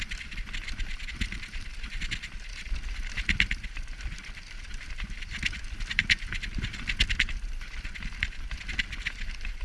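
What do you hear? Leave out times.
Road bike rattling over cobblestones: the tyres and frame clatter in a fast, unbroken run of knocks over a steady low rumble.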